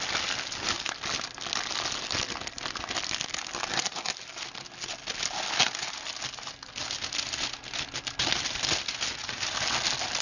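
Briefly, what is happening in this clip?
Clear plastic packaging crinkling and rustling as hands handle and unwrap a painting canvas.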